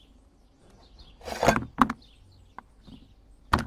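Metal knocks and scrapes as the perforated plate is worked off a hand-cranked aluminium meat grinder clogged with ice cream: a longer scrape about one and a half seconds in, a sharp click just after, and another sharp knock near the end.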